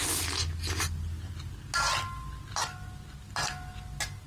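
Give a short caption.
A metal spoon clinking and scraping in an aluminium wok as noodles and broth are scooped.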